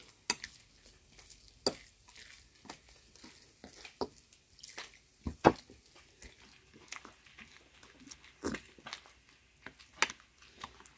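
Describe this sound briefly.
Metal spoon stirring wet cornmeal batter in a glass bowl.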